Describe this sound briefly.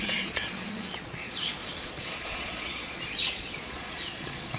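A steady, high-pitched insect chorus, with scattered faint clicks and taps.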